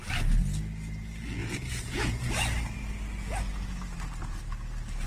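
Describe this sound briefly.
Honda hatchback rolling slowly in over gravel and pulling up, its engine running low and steady under the crunch of tyres on stones.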